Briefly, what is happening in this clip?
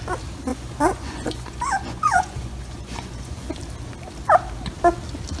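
Samoyed puppy whimpering and squeaking in play.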